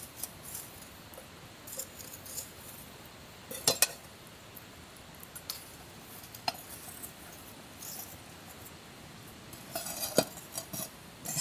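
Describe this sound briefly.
Metal fire tongs clink against a steel wood-burning stove and a pan lid as burning embers are picked from the fire and set on the lid: a handful of sharp metallic clinks and clacks spread through, with small crackles from the fire in between.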